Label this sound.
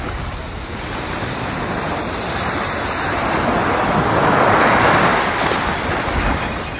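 ocean waves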